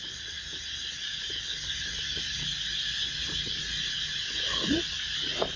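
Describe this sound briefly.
Insects buzzing steadily in a high-pitched drone, with a few short knocks and scrapes of cardboard as a long box is handled and opened.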